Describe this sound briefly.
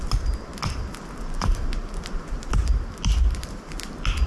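Knife work on a wooden stick.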